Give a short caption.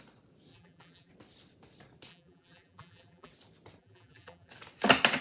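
A deck of oracle cards being shuffled by hand: a steady run of light card-on-card clicks and swishes.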